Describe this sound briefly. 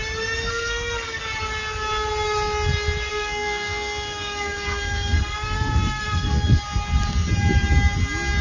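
Handheld trim router with a roundover bit, running at a steady high whine as it cuts a rounded edge along redwood trim boards.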